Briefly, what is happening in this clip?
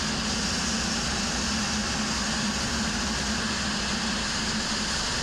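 Racing quad's engine running steadily at speed, heard from a camera on the machine, under a constant loud rush of noise with faint wavering whines above it.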